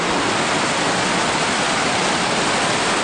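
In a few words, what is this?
waterfall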